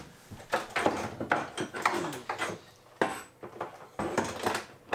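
Rummaging in a low cupboard of a workshop: hard objects and parts clattering and knocking against each other and the wooden shelf, with cardboard rustling. A thump right at the start as a cardboard box is set down on the floor.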